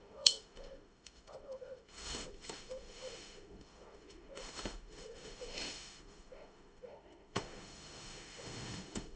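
Packing tape being cut and torn as a sealed cardboard shipping case is opened, in several scratchy rips, with one sharp click about half a second in. A faint voice murmurs underneath.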